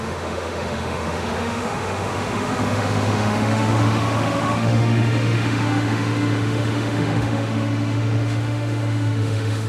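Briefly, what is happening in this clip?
A diesel dump truck drives slowly past close by.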